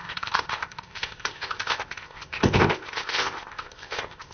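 Plastic wrapping crinkling and crackling in irregular bursts as it is handled and pulled open, dying away near the end.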